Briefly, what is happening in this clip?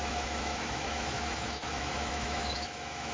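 Tormach PCNC 1100 CNC mill spindle running with a steady whine while drilling holes in aluminum plate, the cutting coming in regular short pulses.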